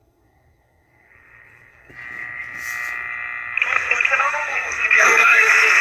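A Sharp Solid State pocket transistor radio being switched on and tuned. After about a second of silence a thin steady whistle fades in, and a little before the four-second mark a station's talk comes through the small speaker, loud, with sweeping whistles over it.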